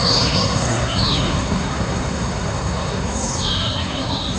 Aubevoye, France - Blackbird
A blackbird is singing in the woods, near the Seine river bank.
21 September, 17:40